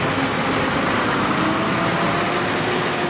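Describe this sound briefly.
Diesel engines of large modern farm tractors, among them a Fendt and a Valtra, running as the tractors drive past one after another, their engine pitch rising and falling as they pull away.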